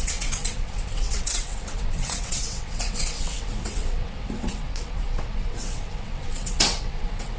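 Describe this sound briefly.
Aluminium foil crinkling and crackling as small pieces are wrapped and squeezed around the joints of a wire armature, with many irregular sharp crackles.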